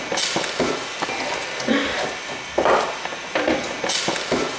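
Food sizzling in a frying pan, with a wooden spatula scraping and knocking against the pan at irregular moments.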